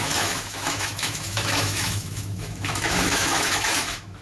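Powdered detergent chemicals shaken from a plastic bag into a plastic basin: the bag rustles and the granules hiss onto the pile, loudest about three seconds in.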